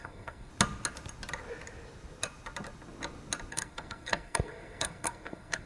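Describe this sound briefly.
A wrench tightening the jam nut on a sterndrive's shift linkage.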